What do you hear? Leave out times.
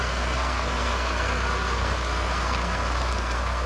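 Farm tractor engine running steadily as it pulls a hayride wagon, a deep, heavy low hum with a rushing noise above it.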